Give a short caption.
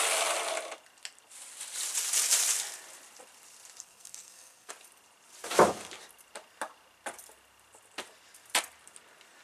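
Homelite electric chainsaw's motor winding down after the trigger is released.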